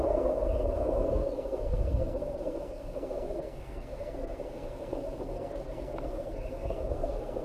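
Wind buffeting the microphone, strong at first and easing off about two and a half seconds in, over a steady rushing noise, with faint bird chirps.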